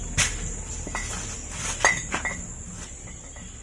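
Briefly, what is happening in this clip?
Short hand broom sweeping over bare dirt ground in a string of brief scratchy strokes, with small bits of debris giving a few light clicks and clinks.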